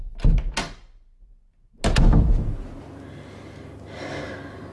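A door being handled: two sharp clicks or knocks in the first second, then one loud thud about two seconds in.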